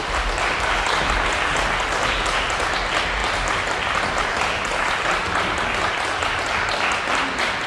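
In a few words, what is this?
audience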